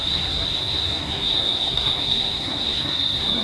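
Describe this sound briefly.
Crickets chirping in a steady, unbroken high-pitched chorus.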